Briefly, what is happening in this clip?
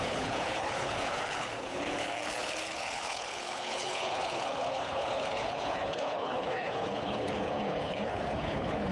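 A big-block Chevy V8 pickup and a Camaro launching side by side off a drag-strip start line and accelerating away hard, their engines running at full throttle and changing pitch as they pull away.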